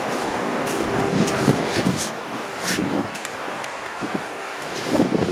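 Outdoor ambience of wind on the microphone, with a steady background hiss and a scatter of short scuffs and clicks. A few louder scuffs come near the end.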